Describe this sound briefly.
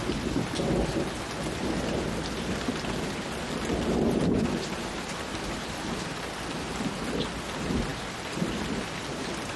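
Steady rain falling, with thunder rumbling.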